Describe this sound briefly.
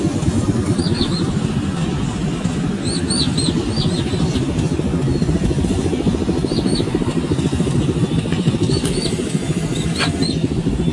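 A flock of shorebirds giving short, high, arched whistled calls, often two or three in quick succession, scattered through the whole stretch, over a steady low rumble.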